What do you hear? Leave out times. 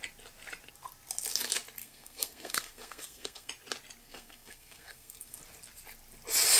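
Close-up eating sounds: chewing, with crisp crunches from bites of freshly fried karaage, as short scattered clicks and crackles.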